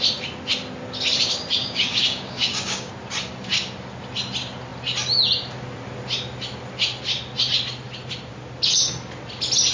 Tommy Thompson Park, Toronto, ON, Canada - WLD 2018: Swallows at Tommy Thompson Park
A covered outdoor education area in Tommy Thompson Park that has been taken over by swallows as a nesting area.
18 July 2018